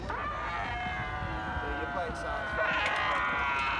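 Several people yelling and hollering in long, drawn-out shouts that overlap one another, over a low wind rumble on the microphone.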